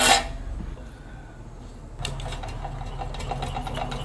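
Hand-turned flywheel and crank of a homemade model steam engine: a brief scrape at the start, then from about halfway in a rapid, even run of mechanical clicks, several a second, over a low hum.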